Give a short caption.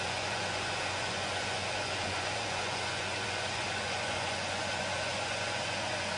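Numatic Henry vacuum cleaner running steadily, a constant motor hum and rushing air hiss.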